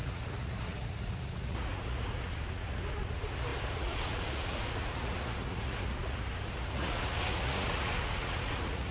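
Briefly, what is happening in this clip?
Drift-ice sightseeing ship Garinko-go II under way: a steady low engine hum under the rush of water along the hull, with wind on the microphone.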